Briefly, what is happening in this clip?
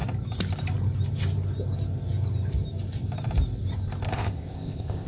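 Fishing reels clicking and rattling as baits are let down toward the bottom, a few light clicks scattered through, over a low steady hum.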